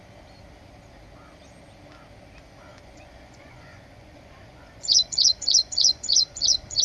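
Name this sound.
bird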